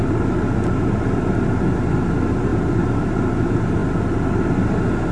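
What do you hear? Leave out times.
Steady mechanical drone with a faint steady whine, heard from inside a stationary car's cabin, unchanging throughout.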